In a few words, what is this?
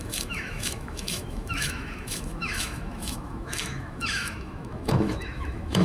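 crow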